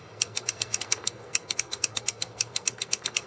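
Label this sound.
knife etcher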